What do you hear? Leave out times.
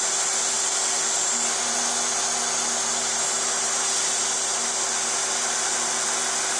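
Small CNC router's spindle motor running steadily.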